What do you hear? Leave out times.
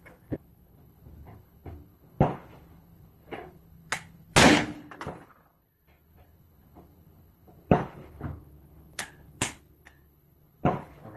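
Suppressed Zastava M92 short-barreled AK-pattern rifle fired in single shots, each a sharp crack.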